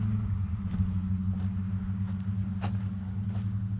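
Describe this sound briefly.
A motor engine running steadily with a low, rapidly pulsing hum.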